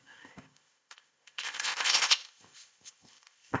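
A deck of tarot cards being shuffled: a quick, dense rattle of card flicks about halfway through, lasting under a second, with a few light taps on the table before and after it.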